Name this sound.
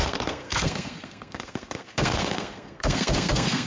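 gunfire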